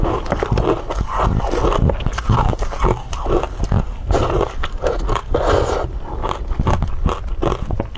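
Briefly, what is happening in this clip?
Close-up crunching and chewing of a block of shaved ice topped with passion fruit pulp: repeated bites breaking the ice, with a dense, continuous crackle.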